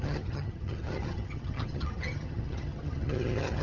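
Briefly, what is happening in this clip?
Zetor 7745 tractor's four-cylinder diesel engine running as it drives, heard from inside the cab, with the cab and its fittings rattling.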